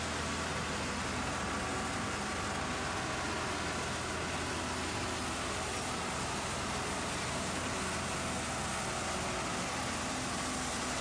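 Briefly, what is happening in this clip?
Street sweeper truck working along the curb: its engine runs steadily under a continuous rush from the rotating sweeper brooms on the road.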